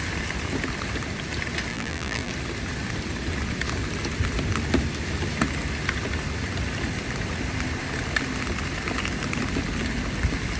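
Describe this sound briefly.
Steady rain falling on a tent's fabric, many separate drops ticking over a continuous wash of rain, with a low rumble of wind underneath.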